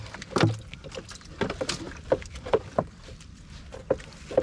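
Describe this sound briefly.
Irregular splashes and knocks in the water as a gill net is hauled by hand and live mullet are worked out of it.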